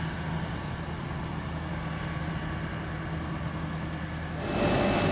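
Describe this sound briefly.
Steady jet whine of a Boeing 737-300 at the gate, several high tones over a broad rumble.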